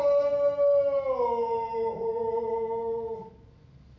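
A man singing one long, held chant note with no drum strokes. The pitch jumps up at the start, slides down about a second in, holds, and stops about three and a half seconds in.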